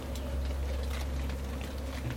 Bonaforth, leichter Sommerregen, hinter dem Stall
Hann. Münden, Germany, 23 July 2010, 09:10